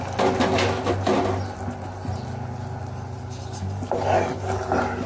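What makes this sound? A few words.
pouring liquid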